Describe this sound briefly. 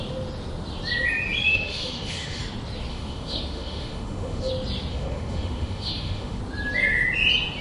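Forest ambience.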